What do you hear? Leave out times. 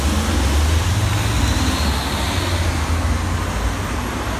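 Road traffic going past close by.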